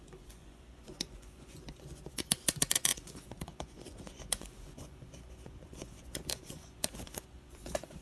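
Computer mouse clicks, sharp and scattered, with a quick run of clicks about two to three seconds in and a few more near the end.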